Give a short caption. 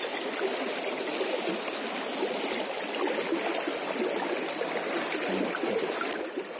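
A rain-swollen river running fast, a steady rush of water throughout.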